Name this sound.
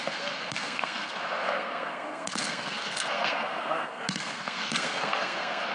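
machine gun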